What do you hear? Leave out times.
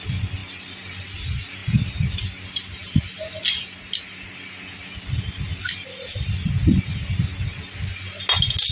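Light metallic clinks and taps of a geometry compass and ruler handled against a wall while a design is marked out.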